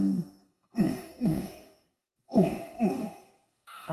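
A voice singing a wordless tune in short, pitched phrases, with brief silent pauses between them.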